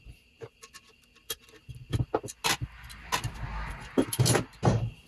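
Metal clicks, taps and clinks as a valve spring compressor and valve springs and retainers are handled on a cylinder head. The sounds come as a string of sharp knocks in the second half, the loudest two close together near the end.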